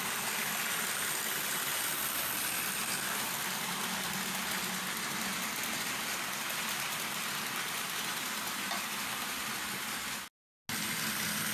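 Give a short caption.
OO-scale model train running on the layout: a steady whirring hum of the locomotive's motor and the wheels rolling on the track.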